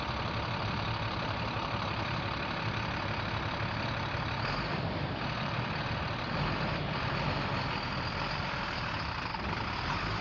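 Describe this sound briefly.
International DT466 7.6-litre inline-six turbo diesel engine of a 2006 International 4400 truck running steadily.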